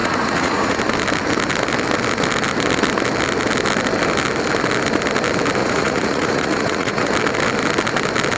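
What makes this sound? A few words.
model jet turbine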